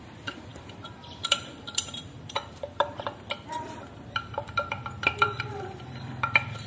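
Irregular sharp clicks and clinks of hard plastic as the feed neck of a Ka-band VSAT transceiver is twisted and worked loose from its housing, some clicks with a brief ringing tone.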